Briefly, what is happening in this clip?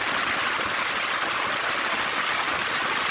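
Heavy wind noise rushing over the microphone of a motorcycle-mounted camera at high speed, a steady hiss that all but drowns out the engine.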